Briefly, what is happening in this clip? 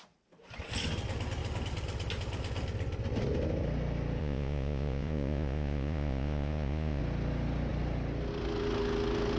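Two-stage gas snowblower: scattered knocks and rustles of handling.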